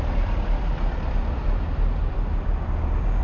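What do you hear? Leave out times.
Class 166 diesel multiple unit running into the platform.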